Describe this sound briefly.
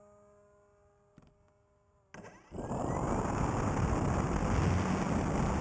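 Model airplane motor and propeller heard from a camera on the plane.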